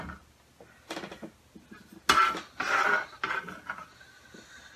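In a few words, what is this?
bench scraper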